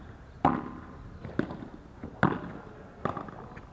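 A padel rally: a padel ball pops off solid rackets and bounces on the court, with four main hits roughly a second apart and fainter knocks between them.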